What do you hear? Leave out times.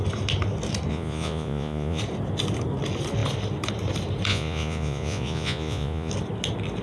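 Origami paper being folded and pressed by hand: scattered crinkles, rubbing and small sharp crackles of the creasing paper, over a steady low hum.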